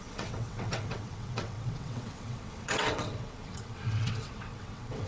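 Light clicks and taps of small plastic CD drive mechanisms and tools being handled, with one sharper clack about three seconds in.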